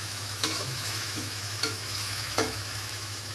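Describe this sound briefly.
Spiced masala sizzling and frying in a blackened wok, stirred and scraped with a metal spatula, over a steady low hum.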